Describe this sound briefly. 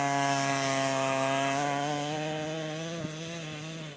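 RC truck's motor running at high revs as it drives, with a steady buzzing pitch.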